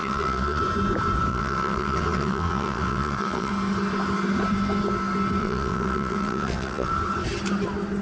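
Nissan Laurel C33's RB20DET straight-six idling steadily as the car creeps slowly, with a thin steady high whine running until nearly the end.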